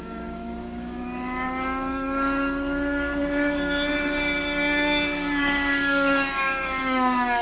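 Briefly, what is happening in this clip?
Model-aircraft glow engine (YS 45) driving the pusher prop of an RC F-16 model in flight.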